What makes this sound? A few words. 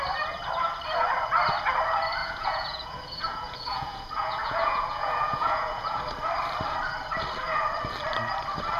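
beagle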